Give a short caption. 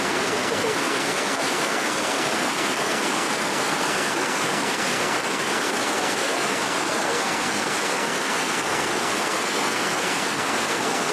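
Waterfall pouring steadily over terraced travertine cascades: a constant, even rush of falling water.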